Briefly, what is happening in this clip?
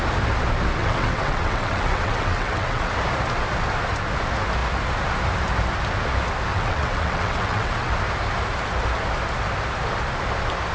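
Heavy rain falling steadily on a forested hillside, a dense even hiss.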